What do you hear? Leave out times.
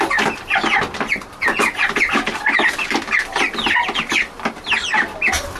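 A flock of young chickens calling constantly, many short calls overlapping one another with no pause.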